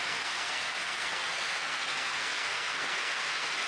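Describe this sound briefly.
Märklin HO-scale model trains rolling around the layout: a steady rushing hiss of wheels on the track, easing off for a while and swelling again as the trains come nearer.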